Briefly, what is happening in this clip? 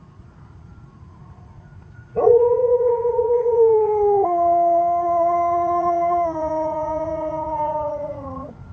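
Siberian husky howling in a series of long drawn-out howls, some falling or dipping and rising in pitch.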